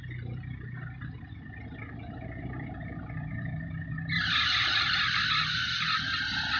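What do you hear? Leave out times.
An old Isuzu dump truck's diesel engine running with a steady low rumble.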